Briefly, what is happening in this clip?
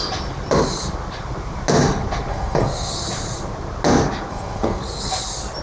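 Stylus tapping and knocking against the glass of an interactive touchscreen display while lines are drawn.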